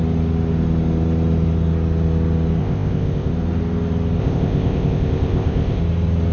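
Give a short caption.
Cessna 172S's four-cylinder Lycoming IO-360 engine and propeller droning steadily in flight, heard from inside the cabin, holding an even pitch throughout.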